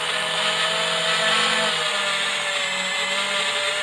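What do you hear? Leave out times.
FPV quadcopter's electric motors and propellers whining, the pitch rising and falling with the throttle.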